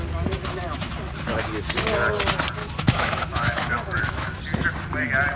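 Hoofbeats of a horse cantering on sand arena footing after clearing a show jump, with people's voices talking over them.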